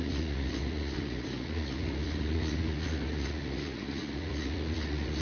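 Room tone: a steady low hum with a faint, fast, even ticking, about four or five ticks a second.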